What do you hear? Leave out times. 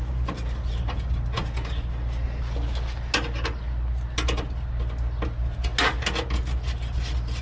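A 13 mm spanner undoing nuts on a tractor bonnet grille: scattered sharp metal clicks and clinks.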